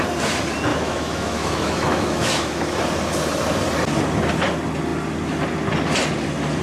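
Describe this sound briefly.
Kobelco hydraulic excavator's diesel engine running steadily under load, with many crashes and cracks of breaking timber and falling debris from a wooden house being torn down.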